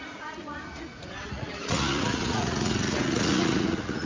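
A small engine running close by comes in loud about halfway through and holds a fast, steady buzz.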